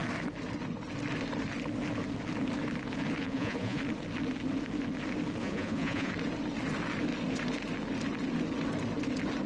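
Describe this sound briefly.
Canyon Lux Trail cross-country mountain bike ridden along a forest singletrack: steady rushing noise of tyres on the dirt and wind on the onboard microphone, with scattered small knocks and rattles from the bike.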